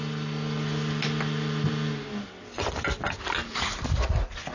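Hard plastic 3D-printed parts handled and pressed together on a worktop: two light clicks, then a quick run of clicks and knocks near the end. A steady low hum stops a little over two seconds in.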